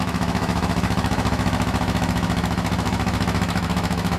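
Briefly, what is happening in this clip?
John Deere two-cylinder tractor engine running under heavy load as it drags a weight-transfer sled, a steady, fast, even beat that holds at one pitch.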